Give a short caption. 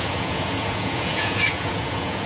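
Tempe in sauce sizzling as it is stir-fried in a stainless steel wok, cooking down until dry.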